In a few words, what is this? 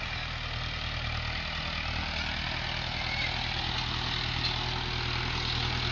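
bulldozer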